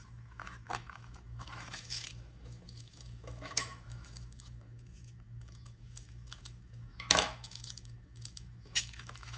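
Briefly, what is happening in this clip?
Paper backing being peeled and crinkled during a sand-art craft.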